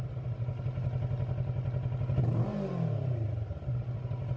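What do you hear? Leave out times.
Kawasaki Versys 650's parallel-twin engine idling with repeated short throttle blips, the pitch rising and falling each time. The first blips are through the stock silencer.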